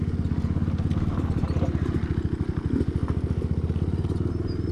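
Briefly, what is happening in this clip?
Dirt bike engine running on a trail.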